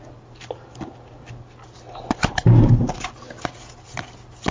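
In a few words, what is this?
card pack wrapper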